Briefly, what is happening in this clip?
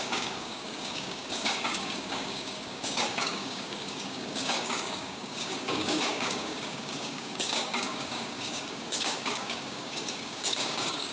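Horizontal flow wrap packaging machine and its cardboard-card dispenser running.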